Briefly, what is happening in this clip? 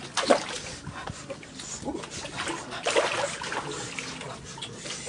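Shallow stream water trickling and splashing as hands and feet move through it, with a few short voice sounds.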